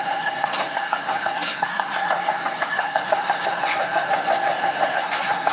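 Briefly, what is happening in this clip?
Abrasive scraping on wood, like a rasp or sandpaper worked steadily against a board, with a steady hum underneath.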